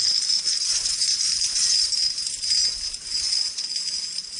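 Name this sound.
insects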